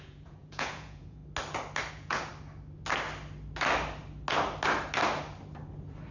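About ten single hand claps at an uneven rhythm, each sharp and ringing briefly off the hard walls, stopping about a second before the end.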